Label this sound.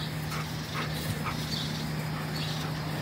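dog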